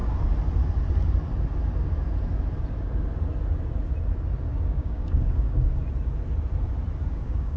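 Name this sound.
car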